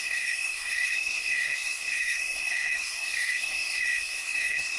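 Night insect chorus: a steady high trill, with a second caller pulsing evenly a little under twice a second.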